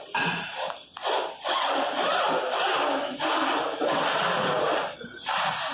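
A group of men shouting together in rhythm while heaving a heavy panel upright, about eight loud shouts roughly one and a half a second apart.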